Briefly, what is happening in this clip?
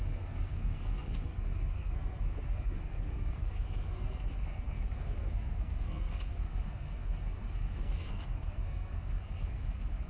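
Steady low rumble of a small boat's engine running, mixed with wind buffeting the microphone and water washing past the hull.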